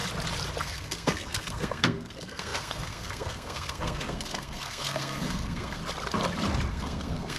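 Water trickling and lapping around a small fishing boat, with a few sharp knocks and clicks.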